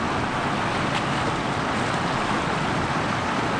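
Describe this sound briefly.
Steady rushing of shallow river water running over rocks.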